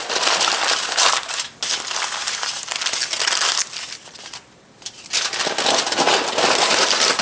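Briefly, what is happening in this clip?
Aluminum foil crinkling and crackling as it is folded and pressed by hand, double-wrapping a food packet.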